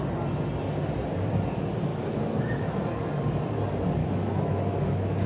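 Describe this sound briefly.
Corded electric hair clipper running with a steady hum as it cuts hair, over a murmur of voices in the hall.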